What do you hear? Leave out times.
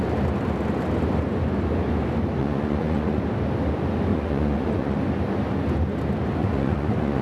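Steady, even rushing noise with a faint low hum and no voice.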